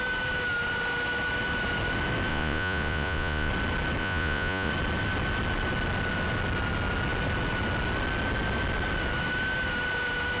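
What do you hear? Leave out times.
Brushed-motor tiny whoop quadcopter in flight: its motors and propellers give a steady high whine that wavers slightly in pitch with throttle, over a hiss of rushing air, heard close up from the onboard camera.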